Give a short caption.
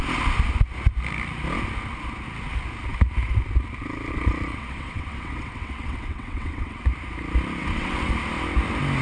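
Onboard sound of a motocross race bike's engine, revving up and dropping back again and again as the rider accelerates and shifts along the track, over a constant low rumble.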